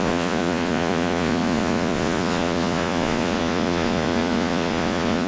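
Madrid Metro CAF 2000A-series train running alongside an underground platform and slowing, with steady wheel-on-rail rumble and a low electric hum. The hissing top of the noise eases off about halfway through.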